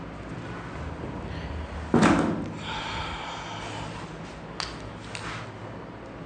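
A man sneezing once, loudly, about one and a half seconds in, with a short voiced tail after the burst, over a steady low room hum.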